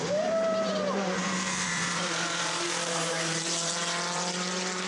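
Race car's engine running at high revs, holding a steady note as the car passes through a corner and pulls away up the road.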